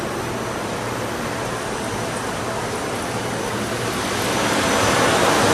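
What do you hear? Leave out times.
Texwrap ST1432 shrink tunnel running: a steady, loud rush of blown air over a low motor hum.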